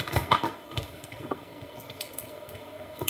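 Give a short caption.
Small, irregular plastic clicks and taps from a DCP Kenworth W900 model truck being handled as the screw holding its sleeper is backed out with a small screwdriver and the sleeper is worked loose from the frame.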